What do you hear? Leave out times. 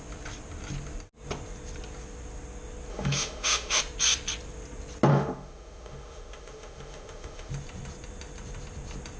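A rag rubbing over fresh paint on a gel blaster, stripping it back for a worn look.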